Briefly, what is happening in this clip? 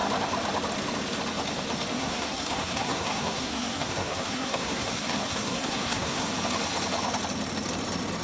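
Homemade bandsaw sawmill running, its blade cutting through a walnut log with a loud, steady sound.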